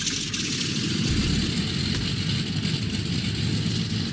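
Curtiss C-46 Commando's radial piston engines running, a dense steady rumble that grows heavier in the low end about a second in.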